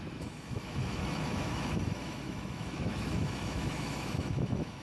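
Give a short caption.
A truck's International DT466 turbo diesel engine runs steadily.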